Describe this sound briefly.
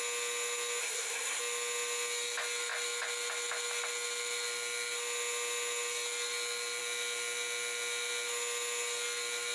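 Steady hum of running shop machinery.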